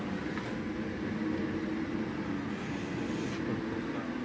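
Heat cannon for stretch-ceiling installation running, a steady loud blowing noise, as it warms the ceiling film. A brief higher hiss joins it about two and a half seconds in.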